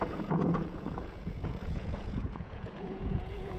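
Mountain bike riding over a rough dirt singletrack: tyres on the ground with the bike's chain and frame rattling, and wind buffeting the microphone.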